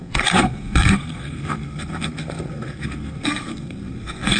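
Sharp knocks and scraping right at an action camera lying in the dirt: two close knocks early, then a flurry of knocks and rubbing near the end as the camera is bumped and handled.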